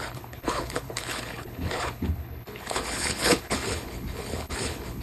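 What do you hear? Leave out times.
Nylon packing cubes and plastic snack wrappers being handled and pressed into a suitcase.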